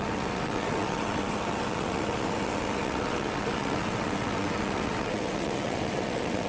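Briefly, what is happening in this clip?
Kohler 60 kW diesel generator set with its John Deere diesel engine running at a steady governed speed, a constant hum.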